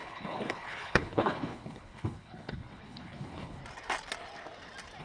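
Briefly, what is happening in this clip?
Sharp knocks of scooter and bike wheels hitting the wooden ramps of a skatepark.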